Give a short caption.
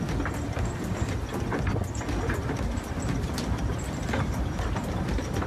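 Bucket-wheel excavator's wheel turning and its steel buckets digging into coal: a steady low rumble and scrape with irregular sharp knocks and clanks.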